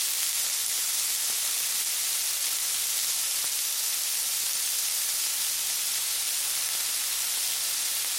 Sound effects > Objects / House appliances
Hot pan sizzle
Stereo recording of food hitting hot pan
food, sizzle, frying